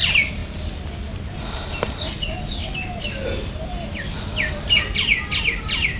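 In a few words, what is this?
bird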